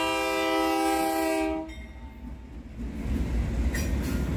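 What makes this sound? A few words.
diesel locomotive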